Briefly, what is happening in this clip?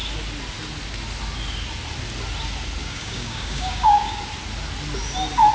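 A bird calling in the background.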